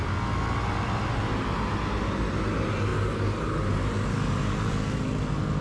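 Steady rush of wind and road traffic noise with a strong low rumble, picked up by a GoPro on a moving bike.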